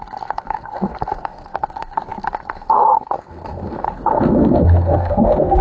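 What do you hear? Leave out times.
Muffled water gurgling and sloshing around a camera in the sea while snorkeling, with many scattered sharp clicks.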